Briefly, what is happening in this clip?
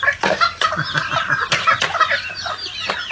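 Backyard chickens clucking and calling as they feed, in many short repeated calls.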